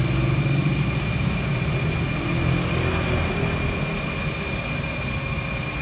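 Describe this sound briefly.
Grundfos pump's electric motor running steadily on a Mitsubishi F700 inverter.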